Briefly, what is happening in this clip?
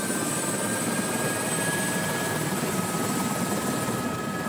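Helicopter in flight heard from inside its cabin.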